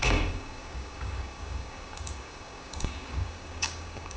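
About half a dozen separate computer keyboard keystrokes, the loudest just after the start, the rest scattered sparsely through the next few seconds.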